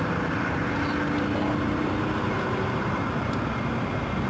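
Steady low rumble of a vehicle engine, with a faint, even hum running through it.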